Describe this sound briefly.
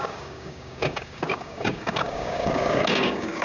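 Skateboard wheels rolling over concrete, with many sharp clacks from the tail popping and the board landing. In between, the board scrapes along the edge of a ledge.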